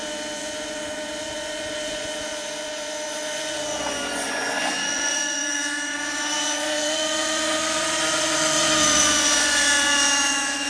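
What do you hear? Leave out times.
Align T-Rex 600N RC helicopter in flight: its OS 50 Hyper two-stroke nitro engine and rotors running with a steady, high-pitched whine.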